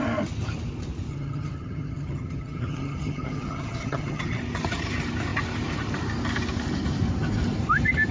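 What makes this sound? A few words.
tractor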